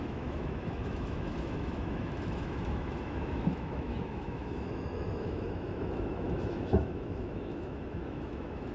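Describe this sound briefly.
Seoul Line 8 subway train running through a tunnel, heard from inside the car.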